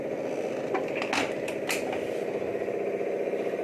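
Aluminium pressure cooker lid being fitted and locked shut: two sharp metal clicks about one and a half seconds in, over a steady background hum with a fast, fine rattle.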